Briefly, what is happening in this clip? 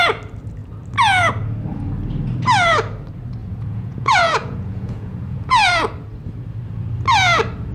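35-day-old grey parrot chick giving repeated food-begging calls while being hand-fed strawberry.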